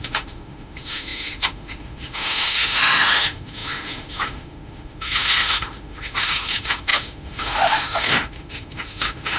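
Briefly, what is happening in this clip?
A chef knife's blade slicing through paper.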